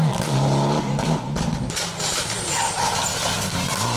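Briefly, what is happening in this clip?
Rally car, a Mitsubishi Lancer Evolution with its turbocharged four-cylinder, accelerating hard out of a hairpin.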